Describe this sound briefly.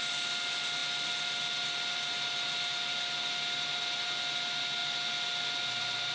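Table saw running steadily, its spinning blade cutting into a wooden workpiece held in a drill chuck just above it: an even whine over a rushing noise.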